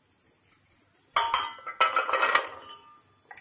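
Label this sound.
pot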